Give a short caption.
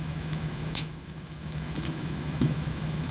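Stainless steel dive-watch bracelet and clasp clicking and clinking as the watch is taken off the wrist and handled: scattered light clicks.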